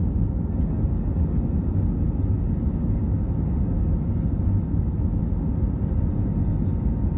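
Cabin noise of an Airbus A320-family airliner taxiing, heard from a seat over the wing: a steady low rumble of the jet engines and rolling wheels, with a faint steady whine above it.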